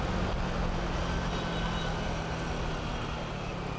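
Motorcycle being ridden on a road, a steady engine hum under heavy wind noise on the microphone; the sound eases a little near the end.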